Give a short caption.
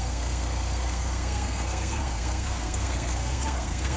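Model T Ford driving, its engine running steadily under a heavy low rumble of road and running noise, with a faint whine that drifts slowly in pitch.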